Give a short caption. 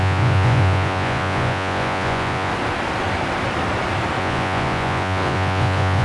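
Steady rushing noise of a ventilation blower with a low hum underneath.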